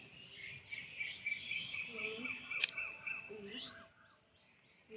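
Birds chirping and singing, a quick run of high repeated chirps and short sweeping notes. A single sharp click comes a little under three seconds in.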